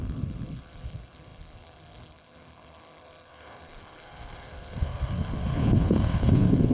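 Jet airliner engines idling as an ANA Boeing 737 taxis, heard as a steady high whine. Wind buffets the microphone at the start and again in the second half.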